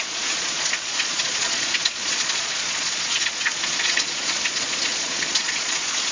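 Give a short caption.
Heavy thunderstorm rain falling steadily, with many short, sharp drop ticks through it.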